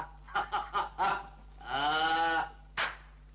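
A man's voice in a film soundtrack: a string of short, snicker-like vocal bursts, then one long drawn-out cry about one and a half seconds in, and a brief sharp sound a second later.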